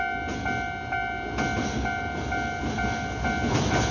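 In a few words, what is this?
level crossing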